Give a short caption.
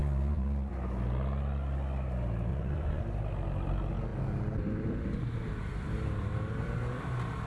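Off-road SUV engines running under load, revving up and easing off again and again as they drive through a muddy grass field.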